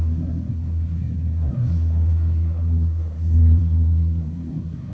klanginstallation in der markthalle der spichernhöfe zur projektpräsenation im september 07 im rahmen von plan 07
project: klang raum garten/ sound in public spaces - in & outdoor nearfield recordings